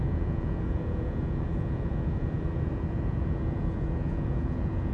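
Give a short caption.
Jet airliner cabin noise in flight: a steady roar of engines and airflow, with a low drone and a faint high whine held constant throughout.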